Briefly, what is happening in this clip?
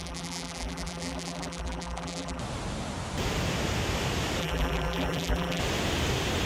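The Pailón del Diablo waterfall, a big high fall in a river gorge, rushing steadily in a dense, even roar of falling water.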